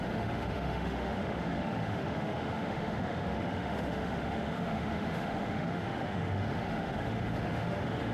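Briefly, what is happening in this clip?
Isuzu Turquoise midibus's four-cylinder diesel engine idling steadily at a standstill.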